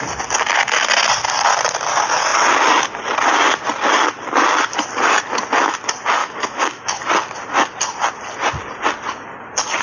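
Close-miked crunching of frozen block ice coated in matcha powder being bitten and chewed: a dense run of crunching early on, then many rapid separate crunches as the pieces are chewed down.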